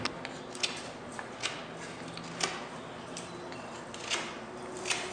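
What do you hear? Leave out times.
Knife blade whittling honeysuckle wood between the tines of a fish spear head.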